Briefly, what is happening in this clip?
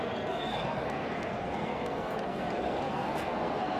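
Ballpark crowd noise.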